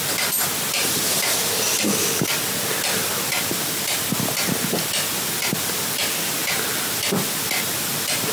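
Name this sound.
clock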